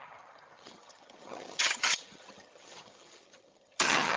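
A shotgun shot about four seconds in, sudden and loud, with a long echoing fade. At the start, the echo of an earlier shot is still dying away, and a little under two seconds in there are two short sharp cracks.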